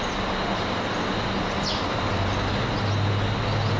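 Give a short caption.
Steady low hum from a stopped JR East 209-series electric train's onboard equipment, over a constant high insect drone.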